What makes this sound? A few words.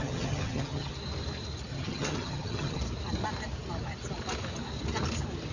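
vehicle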